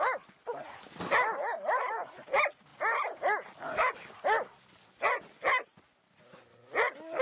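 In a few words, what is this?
dog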